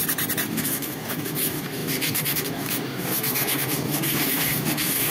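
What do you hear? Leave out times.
Felt-tip marker scratching on paper in many short, quick strokes as the letters are coloured in, over a steady low hum.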